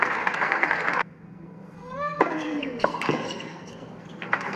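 Tennis crowd applauding, cut off abruptly about a second in. Then a quiet court with a brief rising-and-falling call from a voice and a few sharp tennis ball strikes. Applause swells again near the end.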